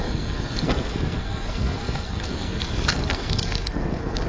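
Wind buffeting the microphone in a steady low rumble, with a few faint clicks and rattles over it.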